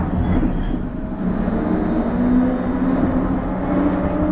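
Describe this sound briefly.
Inside a PESA Swing 122NbT Duo low-floor tram running on track: a steady rumble of the wheels and running gear.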